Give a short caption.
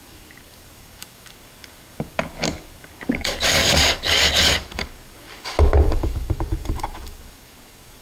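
Cordless impact driver running in short bursts as it drives T25 Torx screws into a plastic mounting plate.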